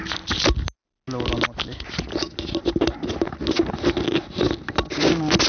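Handling noise of a wired microphone being fitted inside a motorcycle helmet: dense scratching, rubbing and clicking as the mic and its cable scrape against the helmet lining, with the sound cutting out completely for a moment about a second in.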